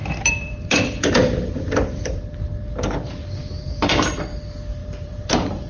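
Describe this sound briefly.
Irregular metallic clanks, clicks and knocks of tools and parts being handled at a metal lathe while it is set up for the next cut.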